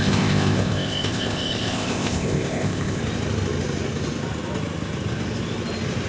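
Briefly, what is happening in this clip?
Motorcycle and scooter engines running steadily in slow, congested street traffic.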